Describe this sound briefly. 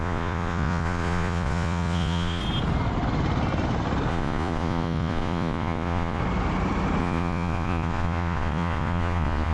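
Steady road and traffic noise of a car driving through city traffic.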